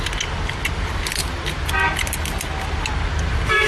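Mouth clicks, smacks and sucks of someone eating cooked lobster, pulling the meat from the shell. Two brief pitched toots come about two seconds in and near the end, over a steady low rumble.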